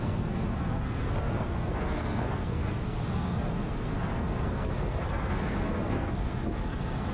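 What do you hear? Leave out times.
Riding noise from a BMW R1200C cruising steadily: its boxer twin engine running under heavy wind rush on the helmet-mounted microphone.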